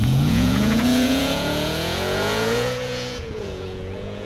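BMW sedan's engine revving hard as the car accelerates away. The pitch climbs steadily for about three seconds, then levels off with a slight dip.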